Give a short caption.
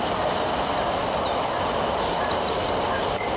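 Small birds chirping in short, high calls over a steady rushing background.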